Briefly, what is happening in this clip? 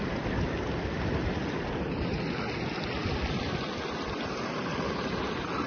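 Steady rushing of a river flowing over a stony bed, an even noise with no distinct events.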